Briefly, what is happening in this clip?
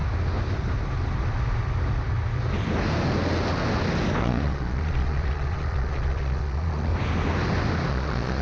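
Go-kart running at speed, heard onboard: a steady low engine drone under a rush of wind and track noise.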